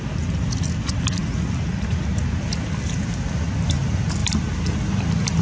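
Steady low outdoor rumble with scattered faint, sharp high clicks and ticks.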